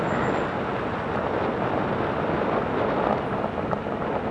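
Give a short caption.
Wind rushing over the microphone, with surrounding car traffic, while riding among cars. It eases to quieter idling traffic as the ride slows in a queue.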